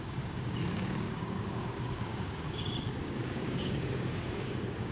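Steady low engine rumble and traffic noise from slow, jammed road traffic of cars, trucks and motorcycles beside the railway. A few faint short high tones sound around the middle.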